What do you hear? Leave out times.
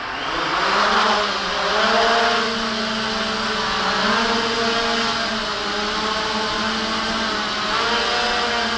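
JJRC X1 brushless quadcopter motors and propellers whirring.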